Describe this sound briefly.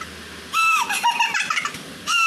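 A young child's high-pitched vocalizing in three short bursts.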